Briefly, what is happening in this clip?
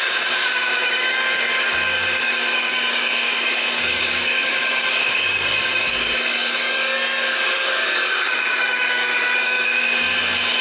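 TACKLIFE PPGJ01A rotary buffer polisher running on its low speed, its wool pad buffing dried sealer off a granite countertop: a loud, steady motor whine whose pitch wavers slightly.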